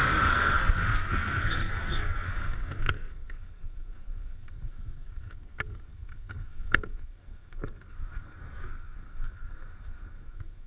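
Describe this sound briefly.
Skis carving through powder snow and the wind of the descent buffeting an action camera's microphone, making a loud, steady rush with a low rumble.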